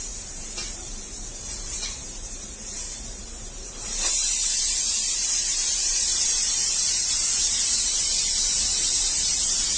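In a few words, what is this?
hiss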